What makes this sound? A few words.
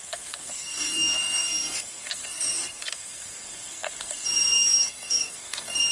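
trim router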